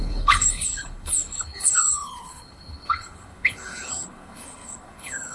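Dogs in shelter kennels whining and yelping: a string of short, high-pitched cries, each sliding sharply up and then dropping away, about one every second.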